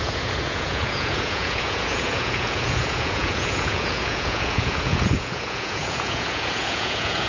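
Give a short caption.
Steady rushing splash of a small outdoor fountain's spray jets, mixed with the running of road traffic and vehicle engines.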